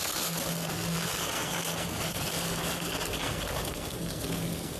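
Muddy stream water splashing and sloshing as hands grope along the submerged undercut bank for catfish, with a continuous crackly patter. A steady low hum runs underneath.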